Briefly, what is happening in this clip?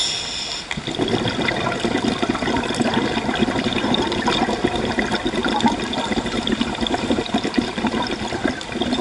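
Scuba diver's regulator breathing underwater.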